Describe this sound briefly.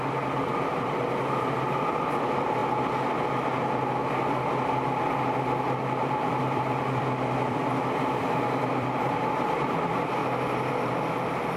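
Tokyo Metro 10000 series subway train running between stations: a steady rumble of wheels on rail with the traction motors' hum and whine.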